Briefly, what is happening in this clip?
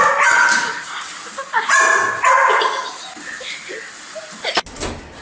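Dog barking at a robot vacuum cleaner.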